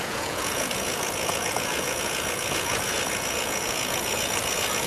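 Steady rush of wind and tyre noise from riding a Giant Fastroad Advanced 1 bicycle along a concrete footpath, picked up by a handlebar-mounted camera. A faint steady high tone joins about half a second in.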